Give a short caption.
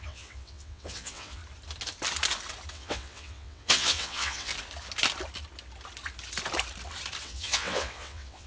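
Footsteps sloshing through shallow swamp water and mud among nipa palms, with dry fallen fronds rustling and snapping as they are pushed through, in irregular bursts.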